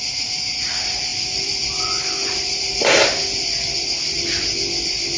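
Steady high-pitched buzz of cicadas, with one sharp knock about three seconds in.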